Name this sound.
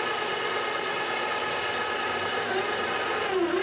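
electric motor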